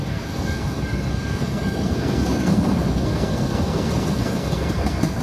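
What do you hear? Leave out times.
Freight train's covered hopper cars rolling past: a steady rumble of steel wheels on rail with clacking over the rail joints and a steady high ringing tone.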